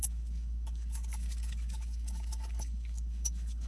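A few faint, light metal clicks and ticks from a screwdriver working the side-plate screws of a Taurus 856 revolver, heard over a steady low hum.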